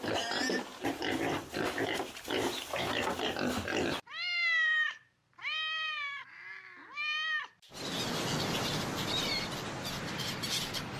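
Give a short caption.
A run of different animal calls, one clip after another: bird chirping, long noisy calls, three short calls that rise and fall in pitch, and more chirps and calls.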